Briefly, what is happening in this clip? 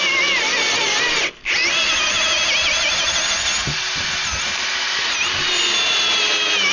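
Ryobi cordless drill, held plumb in a Milescraft Drill Mate guide, boring a hole into an ambrosia maple shelf. The motor whine drops in pitch as the bit loads up in the wood.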